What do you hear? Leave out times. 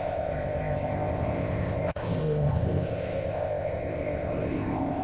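Truck engine held at high RPM driving the pneumatic tanker's blower, running loud and steady while air and dense limestone are pushed down the product line.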